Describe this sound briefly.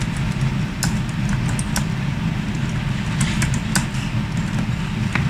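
Computer keyboard being typed on: irregular clicks of key strikes, over a steady low hum.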